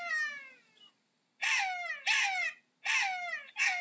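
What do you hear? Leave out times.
Jackal yelping: short, high calls that each drop sharply in pitch, coming in quick runs of two to four with short silent gaps between runs.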